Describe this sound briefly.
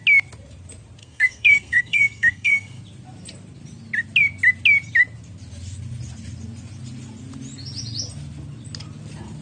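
Prenjak coki tailorbird singing.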